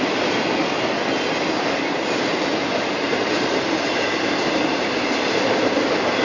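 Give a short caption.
Intermodal freight train's double-stack container cars and trailer-carrying flatcars rolling past close by: a loud, steady rolling noise of steel wheels on rail.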